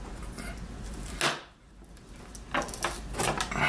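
One sharp knock about a third of the way in, then a run of lighter taps and clatter from wooden-handled sculpting tools being handled and set down on a wooden work board.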